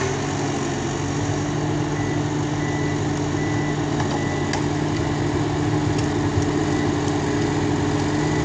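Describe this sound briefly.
Ponsse Wisent forwarder's diesel engine running steadily as the machine drives, slowly growing louder as it comes closer.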